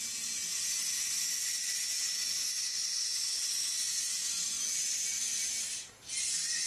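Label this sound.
robot motor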